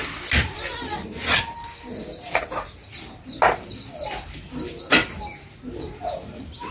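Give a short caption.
Sharp cracks of raw chicken, bone included, being cut on a boti (an upright blade fixed in a wooden block on the floor), about seven cracks at uneven intervals.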